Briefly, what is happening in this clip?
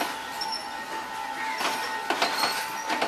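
Passenger coaches of a train rolling past, their wheels clacking over the rail joints again and again, with a steady high-pitched squeal from the wheels on the rails.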